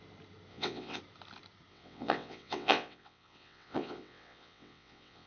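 A ladle knocking and clinking against the sides of a steel cooking pot as turnip slices are stirred in water: about six separate, uneven knocks.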